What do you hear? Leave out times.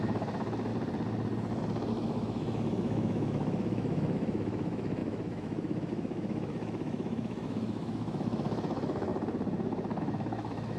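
Army transport helicopter hovering low, its rotor and turbine engines running steadily with a constant low throb under a rushing wash of air.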